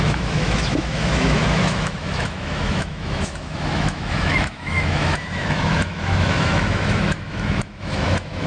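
Road traffic noise from vehicles on a nearby street, a steady low hum, with regular thuds about twice a second from the footsteps of the person walking with the camera.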